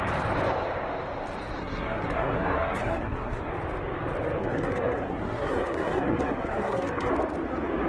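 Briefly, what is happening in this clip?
Airbus A350-900 jet airliner's Rolls-Royce Trent XWB turbofans at takeoff thrust, a steady loud jet rumble as it rolls down the runway and climbs away.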